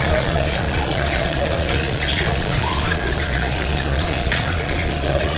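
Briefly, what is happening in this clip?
Pond water dripping and lightly splashing as a hand lifts a goldfish and turns it at the surface, over a steady low rumble.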